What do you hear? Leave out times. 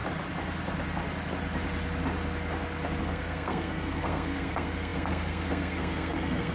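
ABG Titan 111 asphalt paver's diesel engine running steadily at an even speed, with a constant clatter of clicks and rattles and a thin, steady high whine over it.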